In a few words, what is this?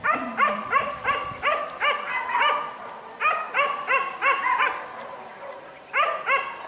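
dog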